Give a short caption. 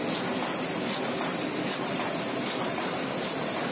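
SimSun Alpine-145 sheet-fed UV spot coating machine running: steady mechanical clatter with rapid, even ticking, over a strong hiss of air from the sheet feeder's suction and blower head.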